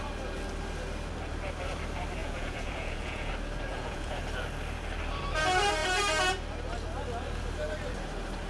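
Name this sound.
vehicle horn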